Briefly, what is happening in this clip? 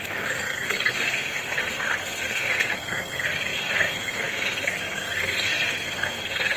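A chorus of frogs croaking from the reeds.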